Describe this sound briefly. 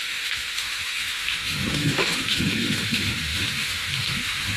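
Steady rain falling on foliage: a dense, even hiss full of sharp individual drop ticks. Several low rumbles swell up underneath.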